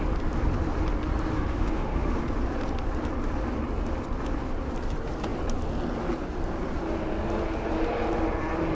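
Mountain bike riding along an asphalt street: tyres rolling with a steady rumble and a faint hum, which grows a little stronger near the end.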